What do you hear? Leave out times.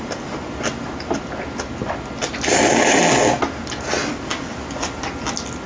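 A person slurping Chapagetti black-bean instant noodles from a cup.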